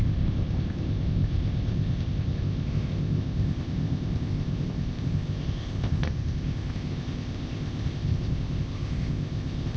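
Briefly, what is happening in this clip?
Steady low rumble of a Range Rover Sport driving on a wet gravel road, heard from inside the cabin: tyre and road noise, with the engine's hum underneath.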